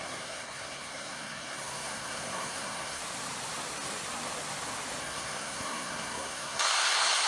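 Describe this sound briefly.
Waterfall's falling water rushing steadily.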